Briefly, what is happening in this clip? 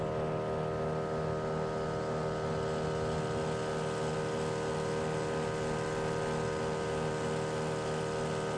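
Motorboat engine running at a steady speed while the boat is under way, its pitch unchanging throughout.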